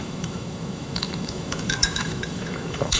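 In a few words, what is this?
drinking glass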